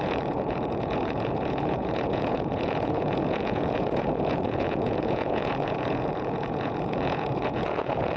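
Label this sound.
wind noise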